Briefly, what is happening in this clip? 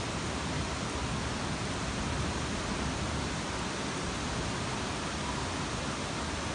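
Heavy rain pouring down in a steady, dense hiss that stays even throughout.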